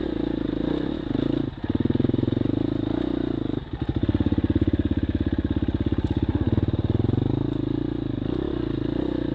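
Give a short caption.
KTM off-road motorcycle engine running under constantly changing throttle while riding a rough trail, with scattered knocks and clatter.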